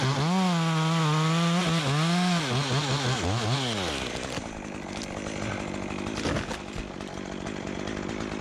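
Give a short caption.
Stihl two-stroke chainsaw running at high revs as it cuts through a walnut trunk, its pitch dipping each time it bogs under load.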